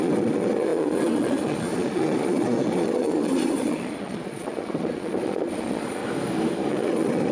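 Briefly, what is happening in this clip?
TGV Lyria double-deck high-speed train pulling out of the station and rolling slowly past: a continuous rumble and clatter of wheels on rail, with high-pitched wheel squeal in places.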